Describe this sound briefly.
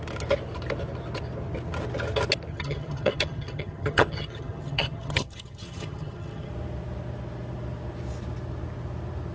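Wood lathe turning a root-burl hollow vessel.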